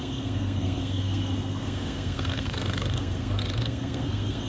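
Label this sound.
machine hum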